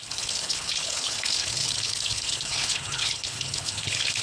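Tap water running and splashing over a large knife blade and onto wet ground as the blade is rinsed, a steady spattering. A single sharp click sounds just after the start.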